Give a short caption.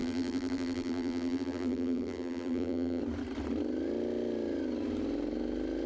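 Sport motorcycle engine under way with the throttle worked.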